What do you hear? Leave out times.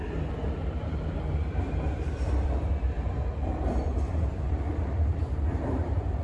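Beijing Subway Line 6 train pulling out of the station behind the platform screen doors.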